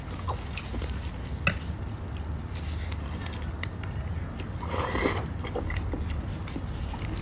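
Soft chewing and a thin skewer scraping cooked beef bone marrow out of a hollow bone, over a low steady hum. There is a sharp click about one and a half seconds in and a brief louder scrape about halfway through.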